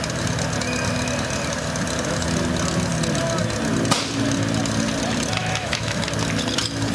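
Spectators shouting and cheering, with a small engine running underneath. A single sharp crack comes a little under four seconds in.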